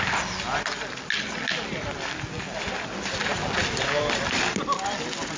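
Steel pétanque boules clacking: four sharp clacks, three close together between a half and one and a half seconds in and one about four and a half seconds in, over a background of voices.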